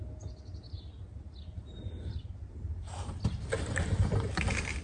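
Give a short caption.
Handling noise as the float bowl of a Kawasaki FH721V carburetor is worked off the carburetor body by gloved hands.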